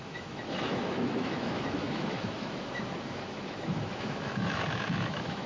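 Steady rumbling noise of log-handling machinery at a pulp mill's timber intake, with a few irregular low thuds.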